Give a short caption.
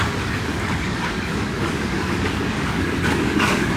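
Union Pacific diesel freight locomotives sounding a multi-note air horn in three blasts.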